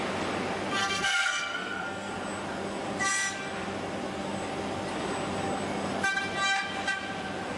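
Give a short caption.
Six-axis industrial robot cell cutting and finishing a plastic car dashboard.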